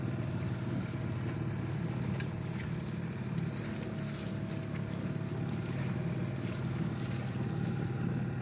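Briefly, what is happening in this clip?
Outboard motor pushing a PVC inflatable boat, running steadily at a constant pitch.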